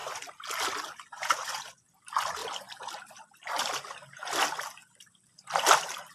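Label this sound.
water splashing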